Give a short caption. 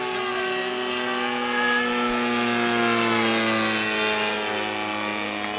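Engine of a radio-controlled Pitts Special biplane model running in flight during aerobatics, its pitch rising and falling as it manoeuvres.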